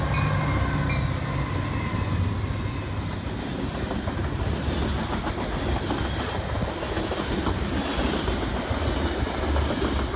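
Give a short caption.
CN freight train passing at speed.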